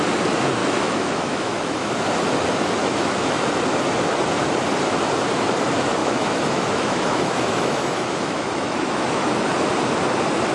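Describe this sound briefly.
Whitewater river rapids at about 1700 cfs: a loud, steady rush of churning water.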